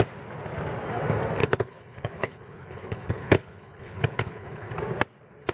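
Aerial fireworks shells bursting: more than a dozen sharp bangs at uneven spacing, with a steady wash of noise between them.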